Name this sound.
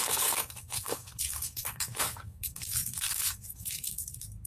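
plastic wrapper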